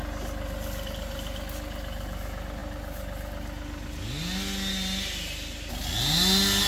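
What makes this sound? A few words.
engine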